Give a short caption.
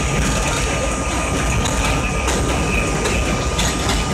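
R32 subway train running at speed on elevated track, heard from inside the car: a steady low rumble with irregular clicks of the wheels over the rails and a thin steady whine.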